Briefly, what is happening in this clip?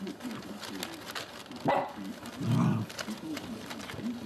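Shiba Inu puppies making short growls and yips as they tug at their mother's leash in play.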